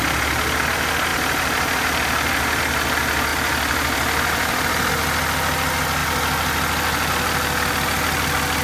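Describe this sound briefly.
2005 Cummins ISX inline-six diesel engine idling steadily on a stand, out of the truck: a used engine that is a good runner.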